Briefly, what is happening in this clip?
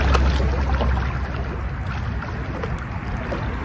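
Wind rumbling on the microphone over light splashing and sloshing of shallow water as a person and a puppy wade and paddle.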